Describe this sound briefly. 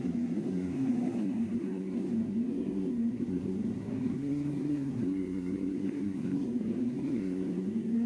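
Honda CBR1000RR-R Fireblade SP's inline-four engine idling steadily through an aftermarket SC Project exhaust, loud even with the catalytic converter still fitted, warming up from cold.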